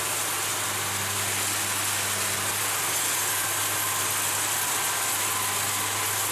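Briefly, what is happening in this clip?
Kubota DC70 Plus rice combine harvester's diesel engine running steadily under load as it cuts and threshes lodged rice: a steady engine drone with a broad hiss of the working machinery over it.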